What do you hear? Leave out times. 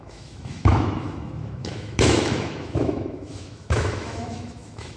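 A volleyball being struck again and again by players' forearms and hands in a passing rally.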